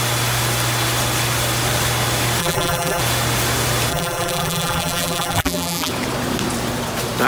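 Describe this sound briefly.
Steady low electric-motor hum under an even rushing hiss, the greenhouse's machinery running without change, with a faint high-pitched whine through much of it.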